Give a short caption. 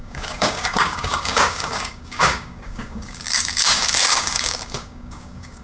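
Trading-card box and pack wrappers being opened.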